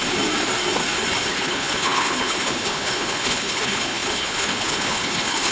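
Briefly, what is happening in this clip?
Portable butane gas stove burner running steadily under an aluminium pot of coconut juice as it heats, with a few faint ticks from the pot.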